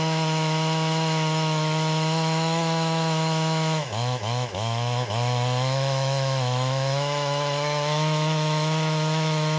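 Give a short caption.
Clone chainsaw with a 36-inch bar and full-chisel chain running at full throttle, cutting steadily through a green hardwood log under load.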